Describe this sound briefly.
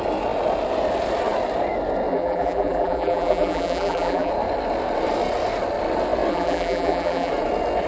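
1/10-scale HG-P411 RC crawler driving over dirt.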